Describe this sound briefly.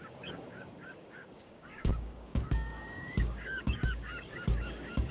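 Intro soundtrack.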